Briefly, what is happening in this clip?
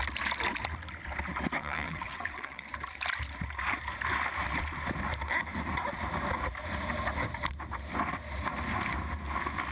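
Seawater rushing and splashing around a surfboard-mounted camera as the board rides through whitewater and is paddled, with wind rumbling on the microphone.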